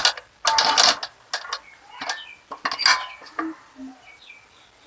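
Domestic sewing machine stitching lace trim onto blouse fabric in two short runs at the start, then stopping. Small taps and fabric handling follow, with one sharp click about three seconds in.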